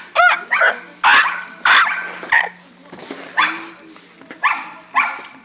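A dog barking over and over, about two barks a second, the barks growing fainter after about three seconds. It is a neighbour's dog that barks all day long.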